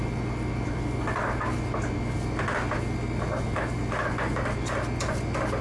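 Hands kneading and squeezing seasoned minced pork in a stainless steel bowl: soft, irregular squelches and small clicks, over a steady low hum.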